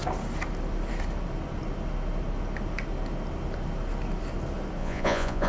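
Steady background hiss of a lecture-room recording with a constant low mains hum, a few faint clicks, and a short breathy burst near the end.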